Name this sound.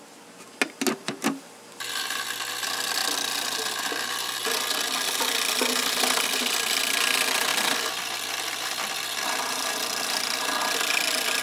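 machine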